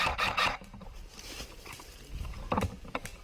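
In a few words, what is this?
airsoft gun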